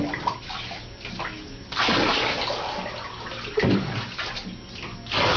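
Bath water sloshing and splashing as it is scooped by hand over chow chow puppies in a bathtub, with two louder gushes, about two seconds in and again near the end.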